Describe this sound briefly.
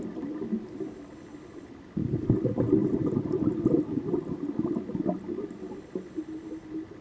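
Scuba divers breathing through their regulators, heard underwater.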